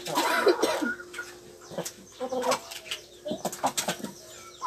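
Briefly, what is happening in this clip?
Chickens clucking in a run of short, separate calls.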